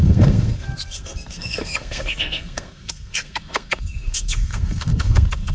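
Shih Tzu puppies scuffling in grass right by the microphone: rapid clicks and rustles, with low rumbles on the microphone. A few short high chirps come between one and two and a half seconds in.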